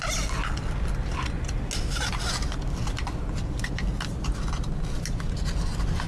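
A plastic zip tie being threaded and pulled tight around a carbon fiber fork guard on a motorcycle fork: scattered sharp clicks and short rubbing scrapes, over a steady low rumble.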